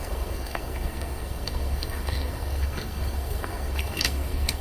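Cat chewing dry kibble from a plastic bowl: faint, irregular crunches and clicks, a few louder ones near the end, over a steady low hum.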